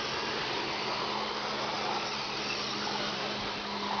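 Several radio-controlled race trucks running laps together on a dirt oval, their small motors making a steady, even whine.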